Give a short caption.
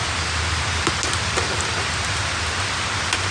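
A roasted nut's shell cracked and peeled open by hand.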